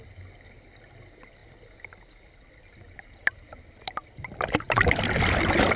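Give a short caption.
Scuba regulator exhaust bubbling on each exhalation of the diver carrying the camera underwater.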